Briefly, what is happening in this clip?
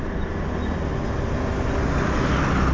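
Motorcycle engine running while riding, under a steady rush of wind and road noise.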